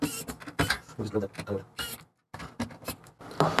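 Scattered light clicks and taps from hand work on an open laptop's logic board: a precision screwdriver and small metal parts being handled. The sound drops out completely for about a quarter of a second just past the middle.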